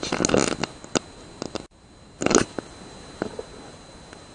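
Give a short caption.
Light rustles and clicks of an air rifle being handled and swung onto a target.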